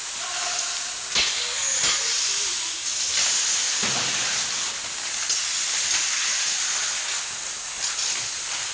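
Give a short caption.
Ice hockey play.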